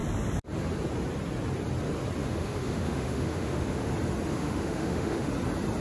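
Waterfall of the Maligne River pouring into a narrow limestone canyon: a loud, steady rush of falling water, broken once by a split-second gap less than half a second in.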